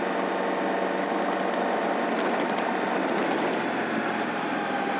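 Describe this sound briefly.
Honda ST1100 motorcycle's V4 engine running under way.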